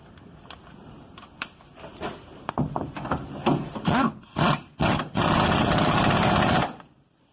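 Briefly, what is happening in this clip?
Hand tools clinking and knocking on metal while nuts on the front suspension are fastened.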